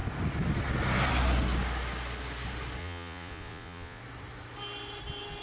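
A small flatbed lorry driving past at close range, its engine and tyre noise swelling to a peak about a second in and then fading as it slows. From about four and a half seconds in, a steady horn tone sounds, held with brief breaks.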